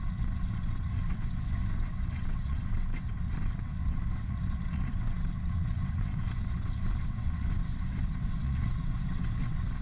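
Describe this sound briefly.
ATV engine running steadily at cruising speed while riding along a gravel road.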